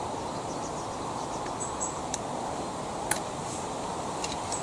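Steady outdoor background hiss with a few faint high chirps and a handful of small, sharp clicks and taps as skegs are fitted to the underside of an inflatable kayak. The sharpest click comes a little past three seconds in.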